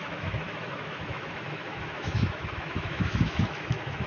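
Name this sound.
cloth handling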